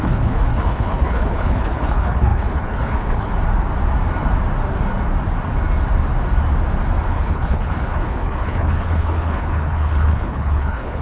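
Steady outdoor background noise with a constant low rumble and no distinct events.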